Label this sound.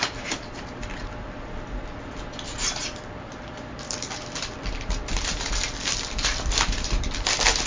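card pack wrapper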